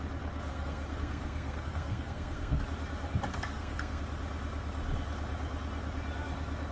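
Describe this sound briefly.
Engine running steadily at a low, even speed, heard from inside a car, with a few faint knocks.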